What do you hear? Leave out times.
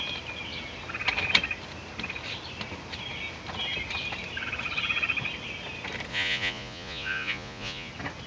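Songbirds chirping in a predawn chorus, with a few sharp knocks and scrapes as a raccoon climbs and presses against the window glass.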